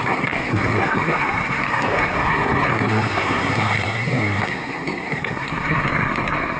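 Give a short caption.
Underwater noise heard through a waterproof action-camera housing.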